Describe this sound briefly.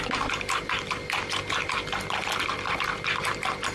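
A homemade whisk of five or six coconut-leaf midribs tied with a rubber band, clicking against a glass bowl as it whips egg white and sugar toward a foam.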